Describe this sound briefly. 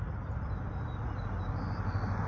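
A pickup truck towing a boat trailer approaching on the road.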